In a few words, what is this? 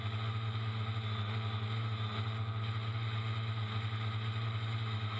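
quadcopter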